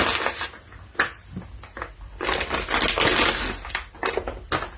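Foil-wrapped plastic piping bag crinkling in the hands, with scrapes of a stick scooping spackle into it, in irregular clusters of short crackles.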